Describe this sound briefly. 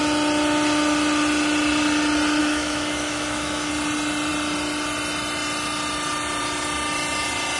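Hydraulic pump and motor of a vertical clothing baler running with a steady whine.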